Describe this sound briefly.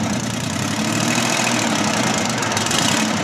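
Detroit Diesel 12V71, a two-stroke V12 diesel, running just after a cold start. Its speed rises and falls several times.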